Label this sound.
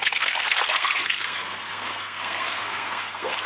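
water splashing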